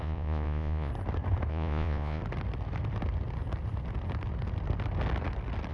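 Wind buffeting the microphone over the low rumble of a car driving along a road, steady and loud throughout.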